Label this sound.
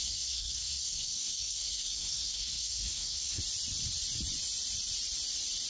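cicada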